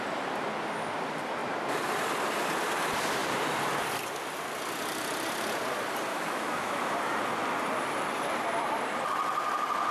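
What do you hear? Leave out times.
Busy city-avenue traffic: a steady wash of car and truck noise.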